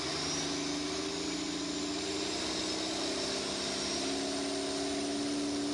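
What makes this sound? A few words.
diesel engine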